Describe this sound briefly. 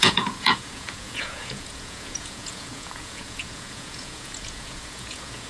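Curry gravy poured from a glass bowl onto rice.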